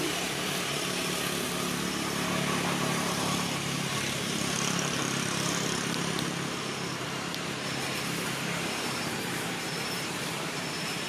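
Steady low hum of a motor vehicle engine with general traffic-like background noise, a little louder in the middle. A faint high chirp repeats about once every two-thirds of a second.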